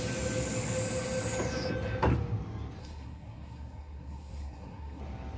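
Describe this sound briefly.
MTR M-Train electric multiple unit braking to a stop at a platform.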